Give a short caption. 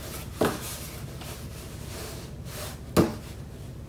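Packaging being handled: irregular bursts of plastic and paper rustling, with a few short knocks as a cardboard carton and a white product box are moved about.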